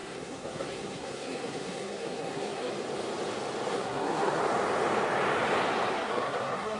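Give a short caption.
Ocean surf: waves breaking on a beach and washing up the shore.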